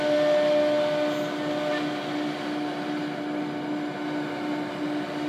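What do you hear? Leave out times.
MK1325C2 double-spindle CNC router running, its spindle and bit cutting shapes through a wood sheet: a steady whine over an even hiss.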